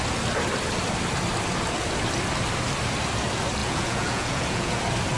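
Water falling in thin streams from a row of holes in a white plastic pipe into live shellfish tanks: a steady, unbroken splashing.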